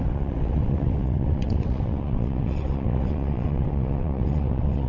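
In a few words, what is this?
wind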